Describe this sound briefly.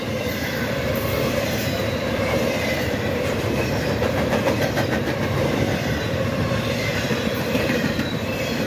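Double-stack intermodal container train rolling past at speed: a steady noise of steel wheels on rail.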